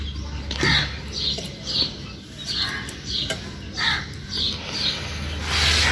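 Birds calling in a quick series of short, falling chirps, about two a second, over a low steady hum. A brief rush of noise comes near the end.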